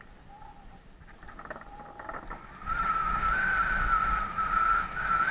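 Mountain bike's rear freehub ticking as it coasts downhill, quickening into a steady buzz about two and a half seconds in as the bike picks up speed, over the rumble of tyres rolling on a gravel trail.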